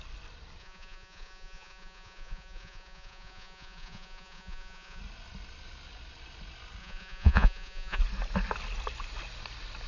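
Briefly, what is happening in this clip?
Jeep engine running as it wades through flood water, its bow wave surging and splashing.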